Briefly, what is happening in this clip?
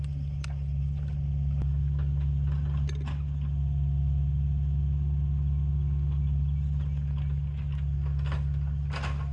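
An engine running steadily at a constant speed, with scattered metallic clanks and rattles.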